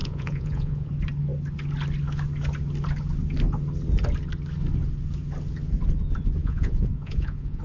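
Small waves slapping against a fishing boat's hull in uneven knocks, over wind rumble on the microphone and a steady low hum that fades near the end.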